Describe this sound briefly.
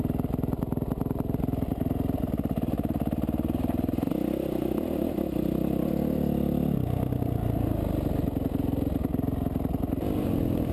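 Dirt bike engine running under way, its pitch rising and falling as the throttle opens and closes.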